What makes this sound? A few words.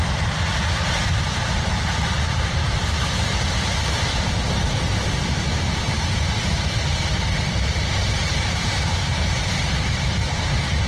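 jet engine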